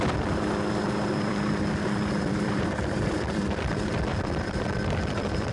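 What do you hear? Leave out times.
A motor running steadily under a rush of wind noise.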